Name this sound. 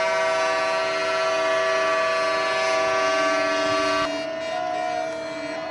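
ship horn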